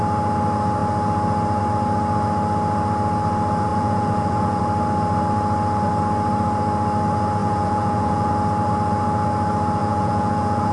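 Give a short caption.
Steady rushing of a waterfall, with a thin steady whine over it.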